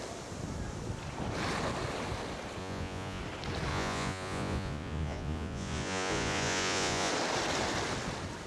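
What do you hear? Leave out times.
Small waves washing onto a beach, with wind buffeting the microphone.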